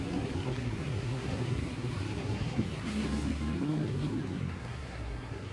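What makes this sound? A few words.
traffic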